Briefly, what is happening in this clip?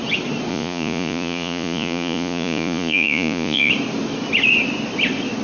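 Outdoor ambience.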